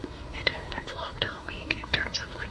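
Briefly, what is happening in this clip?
A woman whispering, in short phrases with pauses between them.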